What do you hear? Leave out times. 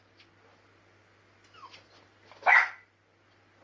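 West Highland white terrier puppy giving short falling whimpers.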